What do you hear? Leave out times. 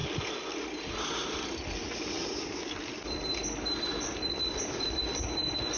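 Bicycle riding on a paved road.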